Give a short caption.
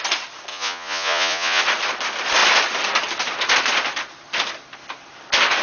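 Brown packing paper and plastic wrap being pulled back and handled as a large flat glass panel is unwrapped.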